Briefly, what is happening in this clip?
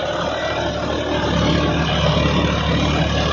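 John Deere 5405 tractor's diesel engine running steadily under load while it drives a Shaktiman rotavator, whose blades churn through soil and banana plant residue.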